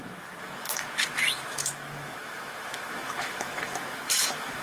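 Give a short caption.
Soft clicks of a metal spoon against a ceramic soup bowl.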